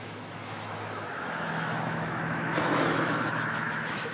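Beechcraft Baron 58's twin piston engines running as it rolls out on its main wheels, joined by a loud rushing scrape that builds and peaks about three seconds in as the nose, with no nosewheel down, comes down and slides along the runway.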